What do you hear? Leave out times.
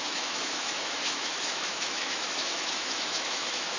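Heavy tropical rain pouring steadily, an even hiss of rainfall dotted with the sharp taps of individual drops striking nearby surfaces.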